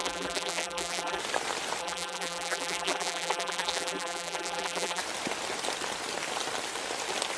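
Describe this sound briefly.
Steady rain falling: an even hiss dotted with the small ticks of single drops.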